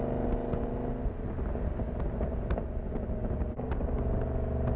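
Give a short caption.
Ford Mustang on its stock exhaust, heard from close behind the car, accelerating hard.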